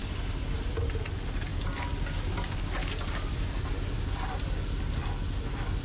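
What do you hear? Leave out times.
Omelette egg mixture sizzling and frying in a large metal pan on a street-stall burner, with a metal spatula now and then ticking and scraping against the pan. A low steady rumble runs underneath.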